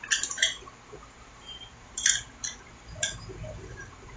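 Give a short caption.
Light, sharp metallic clicks and clinks, irregularly spaced, from a small flat wrench working the threaded nozzle of a Stanley hand riveter while a nozzle is being changed.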